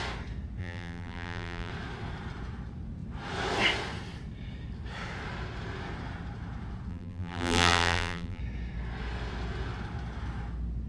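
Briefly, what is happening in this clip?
A man breathing hard through a slow leg press set.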